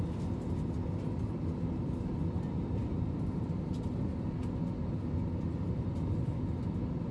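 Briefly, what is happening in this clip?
Steady airliner cabin drone of engines and airflow, with a low hum and a fainter higher whine held throughout.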